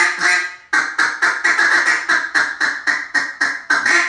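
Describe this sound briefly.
Ebonized Osage orange (hedge) open-water duck call blown through a loud, high-pitched calling routine.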